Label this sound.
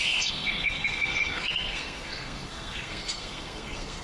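bird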